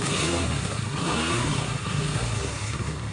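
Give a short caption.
Motorcycle engine running, warmed up after a cold start on choke.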